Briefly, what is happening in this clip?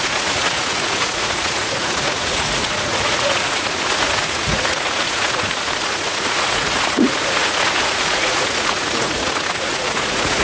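Ice pellets pattering densely and steadily on a tent's fabric, heard from inside the tent.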